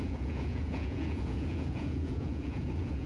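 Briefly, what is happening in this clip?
Steady low rumble of an Indonesian Railways passenger train running, heard from inside the carriage, with occasional faint clacks of the wheels over rail joints.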